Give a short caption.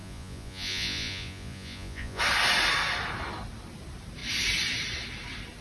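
A person's faint, slow breathing.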